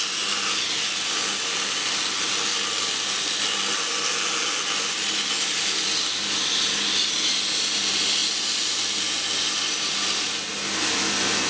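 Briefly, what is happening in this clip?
Belt grinder running, its abrasive belt grinding a forged steel hook held in tongs against the platen.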